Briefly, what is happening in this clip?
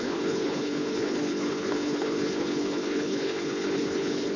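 A steady low hum made of several close-pitched tones, unchanging in pitch and level.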